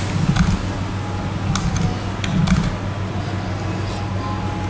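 A handful of faint, scattered clicks from a computer mouse and keyboard being used, over a low steady hum.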